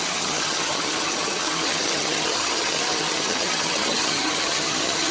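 Steady hiss of blowing air, with a faint low hum underneath.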